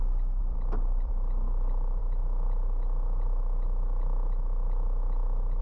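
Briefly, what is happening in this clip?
Steady traffic and engine noise picked up by a dash cam.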